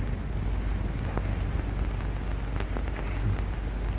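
Steady hiss and crackle of an old 1929 film soundtrack, with a low hum and a few faint clicks, in a pause between lines.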